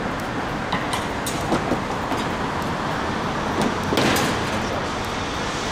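Plastic rear bumper cover of a car being pulled loose from its clips: a few light clicks, then one sharp snap a little past the middle, over a steady background hum.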